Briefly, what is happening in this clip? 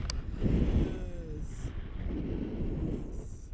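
Wind buffeting a selfie-stick camera's microphone in paraglider flight: loud, gusting wind noise that swells and eases throughout.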